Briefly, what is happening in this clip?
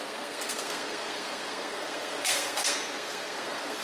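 Scattered metallic clanks and clinks of a stainless steel bowl and metal pans being set down and handled, a dozen or so sharp knocks at irregular intervals, over a steady background hum.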